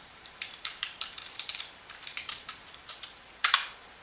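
Typing on a computer keyboard: a quick, uneven run of keystrokes, then a louder press of the Enter key about three and a half seconds in.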